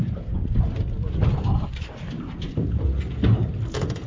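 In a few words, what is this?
dog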